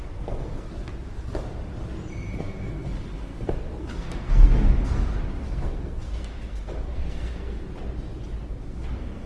berlin, john-f.-kennedy-platz: townhall - the city, the country & me: townhall, citizen centre
ambience of the hall in front of the citizen centre
the city, the country & me: october 29, 2014